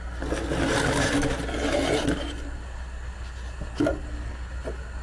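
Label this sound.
frying pan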